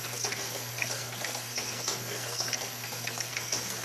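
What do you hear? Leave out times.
Automated feeder line running, with a steady low electric hum under a continuous dense rattling and ticking as small packets are fed along the track.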